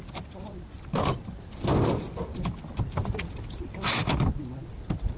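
Irregular scrapes, clicks and knocks of roofing materials being handled in an open roof valley among clay tiles, with a longer, louder scrape about two seconds in and another just after four seconds in.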